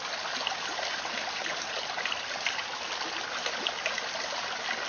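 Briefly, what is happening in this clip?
Shallow rocky creek trickling and babbling over stones, a steady run of water with many small splashes.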